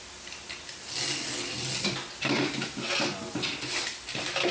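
A piece of corrugated cardboard being handled and flipped over on a workbench: rustling and scraping, with one sharp knock about two and a half seconds in and smaller knocks after it.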